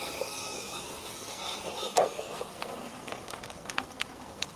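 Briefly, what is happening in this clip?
Live-steam garden-scale Roundhouse Fowler locomotive passing close by with a steam hiss and the whirr of its running gear.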